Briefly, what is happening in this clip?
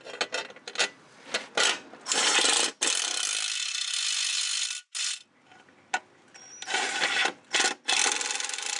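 Ratchet wrench clicking as the mounting bolts of an aluminum A-arm guard are tightened.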